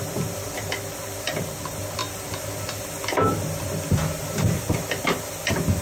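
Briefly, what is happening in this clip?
Small metallic clicks and clinks of lead type and tweezers as type in a letterpress forme on a FAG proof press is adjusted, over a steady machine hum.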